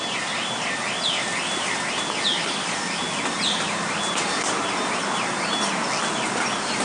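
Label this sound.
warbling tone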